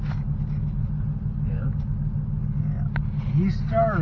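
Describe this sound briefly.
Vehicle engines idling in traffic, heard as a steady low rumble from inside a pickup truck's cab.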